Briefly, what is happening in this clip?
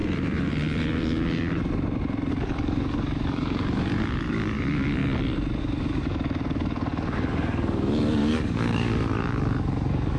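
Dirt bike engine revving up and down over and over, its pitch rising and falling with the throttle as it is ridden on a motocross track, heard from the bike itself.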